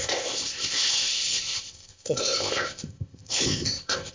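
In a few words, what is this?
spoon in wok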